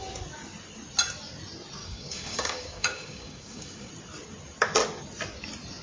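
A few light clicks and clinks of small plastic bowls against a stainless steel mixing bowl as flour is tipped in, spaced out with quiet between them.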